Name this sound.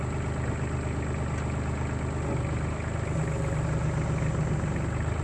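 tractor engine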